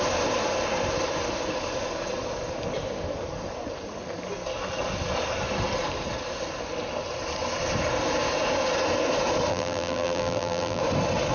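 A loud, steady rushing noise that dips a little in the middle and swells again about seven and a half seconds in.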